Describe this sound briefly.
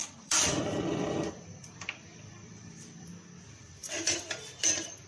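Metal kitchenware being handled: sharp clinks and knocks of steel utensils and an iron tawa on a gas stove.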